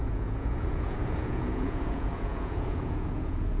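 Steady low rumble of a motorcycle being ridden along a city street: engine, tyre and wind noise on the bike-mounted camera's microphone.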